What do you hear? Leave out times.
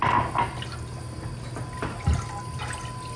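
Milk poured into a flour roux in an enamelled cast-iron pot and whisked in with a silicone whisk.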